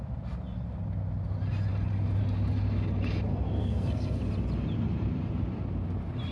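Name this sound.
engine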